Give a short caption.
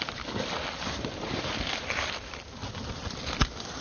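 Dry fallen leaves crunching and rustling as someone moves through the leaf litter.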